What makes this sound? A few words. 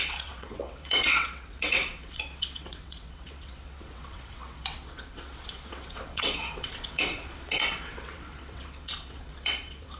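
fork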